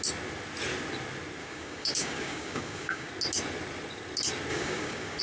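Computer mouse clicking: about five pairs of quick, sharp clicks, spaced roughly a second apart.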